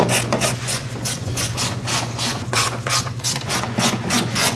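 Hand ratchet clicking in quick, even strokes, about four to five clicks a second, as the fasteners of a car's underbody belly pan are run in.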